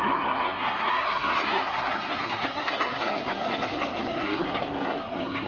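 A SEPECAT Jaguar's twin Adour turbofans giving loud, steady jet noise with a crackling edge as the jet manoeuvres overhead.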